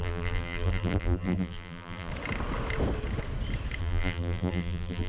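Strong gusty storm wind buffeting the microphone, a heavy low rumble that swells and dips with the gusts.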